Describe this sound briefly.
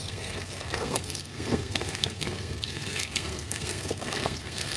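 Water running into a laundry tub while wet clothes are sloshed and squeezed by hand in the rinse water, with small splashes.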